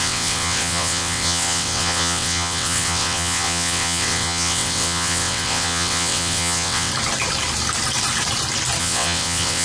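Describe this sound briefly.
Thin stream of water from a wall-mounted tap running steadily into a washbasin, a faint, even splashing as it swirls around the open drain.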